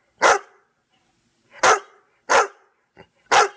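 Newfoundland dog barking: five loud single barks, spaced about a second apart, with a slightly longer gap after the second.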